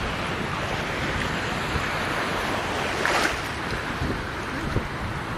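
Water splashing and sloshing, with wind rumbling on the microphone; a brief louder rush of water about three seconds in.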